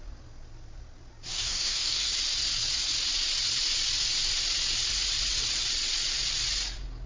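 A loud, steady hiss that starts suddenly about one and a half seconds in and cuts off suddenly about five seconds later.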